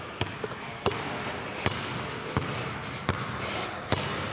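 Basketball dribbled on a hardwood gym floor, a steady bounce about every three-quarters of a second.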